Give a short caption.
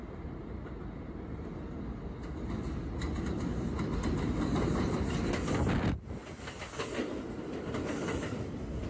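R179 subway train on elevated steel track.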